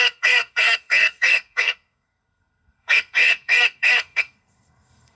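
Citroën 2CV's add-on horn, set off by remote control, sounding a quick run of six short honks at about three a second, then after a pause five more.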